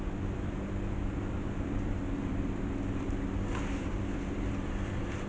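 A steady low mechanical hum with a constant drone, the background noise of the room, with a brief faint rustle a little after three seconds in.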